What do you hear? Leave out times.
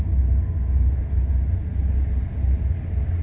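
Freight train's BNSF and Kansas City Southern diesel locomotives rolling past, a steady deep rumble of engines and wheels heard through a window.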